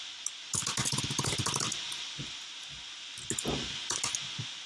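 Typing on a computer keyboard: a quick run of keystrokes about a second in, a few single taps, then another short run near the end.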